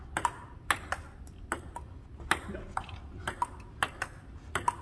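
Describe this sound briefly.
Table tennis rally.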